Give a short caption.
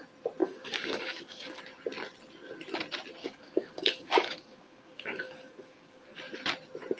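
A person chewing a fried chicken sandwich on waffle buns: faint, irregular crunching and mouth clicks.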